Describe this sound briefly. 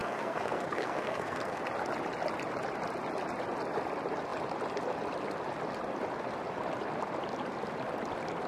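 Mountain stream flowing steadily.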